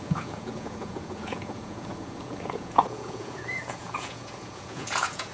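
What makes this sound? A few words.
puppies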